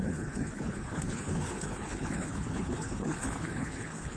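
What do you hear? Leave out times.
Wind rushing over the microphone of an electric bike riding along a road, with steady road noise underneath.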